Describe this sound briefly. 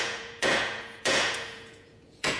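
Hammer blows on the side of a Volvo V50's steel front hub carrier, about twenty sharp metallic strikes to shock the ball joint's taper loose without a splitter.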